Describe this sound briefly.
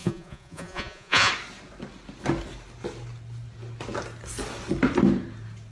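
Scattered knocks, clicks and rustles of makeup items being moved about during a search for a mascara tube.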